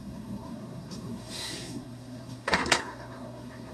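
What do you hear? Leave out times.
Light handling noises as wire arms sheathed in plastic tubing are fitted onto the candelabra's central pole.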